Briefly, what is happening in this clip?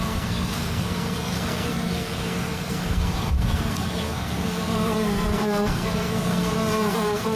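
Flying insects buzzing, their pitch wavering as they come and go in several stretches, over a steady low hum.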